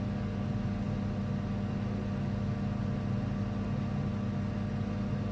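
A steady low hum over a faint hiss.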